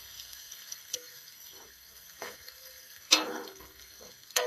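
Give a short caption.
Sliced onions and tomatoes sizzling in hot oil in a metal wok while a wooden spatula stirs them, scraping the pan a few times.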